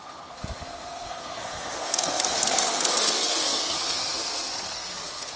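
Large-scale model train rolling past on outdoor track, its wheels clicking and rattling over the rails. The sound swells as the train comes close, peaks about two and a half seconds in, then fades as it moves away round the curve.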